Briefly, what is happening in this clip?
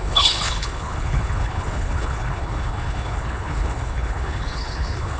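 Steady low background rumble.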